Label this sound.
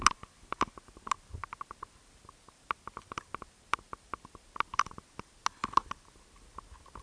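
scuba bubbles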